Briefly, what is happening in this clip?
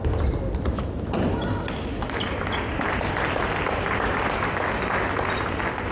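Table tennis ball being hit with rubber-faced paddles and bouncing on the table during rallies, a string of sharp clicks.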